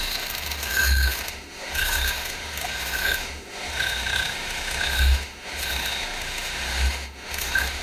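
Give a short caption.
Longarm quilting machine stitching through a quilt.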